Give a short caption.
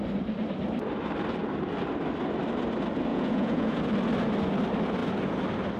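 Steam-hauled passenger carriages rolling past close by, a loud steady rumble with wheels clicking over the rail joints.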